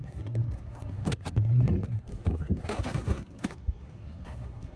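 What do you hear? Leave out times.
Luggage being loaded into a plastic Thule roof cargo box: scattered knocks, clicks and scuffs as bags are pushed in and shifted, with a couple of longer sliding scrapes.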